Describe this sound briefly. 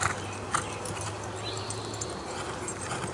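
Hoofbeats of a reining horse loping on arena dirt.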